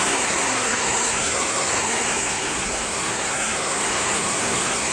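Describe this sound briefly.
Heavy rain and strong gusting wind of a tropical cyclone lashing trees: a steady, dense hiss.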